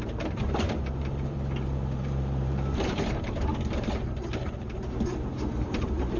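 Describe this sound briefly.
CAT 304 excavator's diesel engine running steadily.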